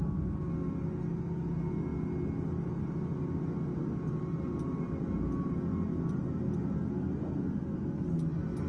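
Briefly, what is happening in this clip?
Cat 568 log loader's diesel engine running steadily, heard from the cab, as the hydraulic boom and grapple swing and load logs. A few brief knocks stand out over the engine.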